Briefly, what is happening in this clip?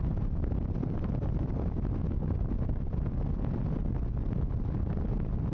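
Steady, loud rush of wind and road noise from a car moving at highway speed, heavy in the low end.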